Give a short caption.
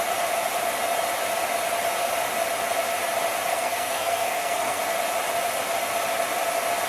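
Cine film projector running: a steady motor-and-fan whirr with a constant hum tone.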